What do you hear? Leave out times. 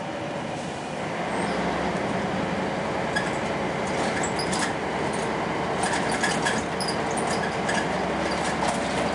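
Interior of a Volvo B10M single-deck bus on the move.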